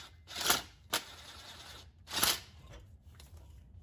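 Hand ratchet clicking in two short bursts, with a single sharp click between them, as it backs out a drive shaft-to-transmission flange bolt.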